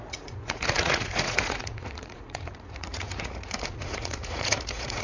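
Foil snack packet of banana chips crinkling and rustling in the hands as it is worked open, in irregular crackles.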